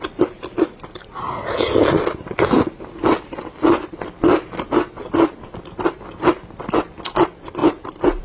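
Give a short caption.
Close-up crunchy chewing of a mouthful of icy white dessert balls.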